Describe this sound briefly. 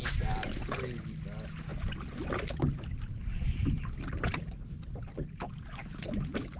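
Small waves slapping against a bass boat's hull as it rocks at drift, with wind rumbling on the microphone.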